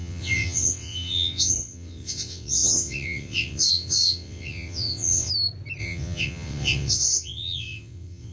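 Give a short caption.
Blue flycatcher (tledekan) singing.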